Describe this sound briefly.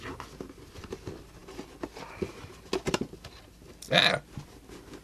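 A cardboard model-kit box being handled while its tight-fitting lid is worked off the tray: scattered light taps and knocks.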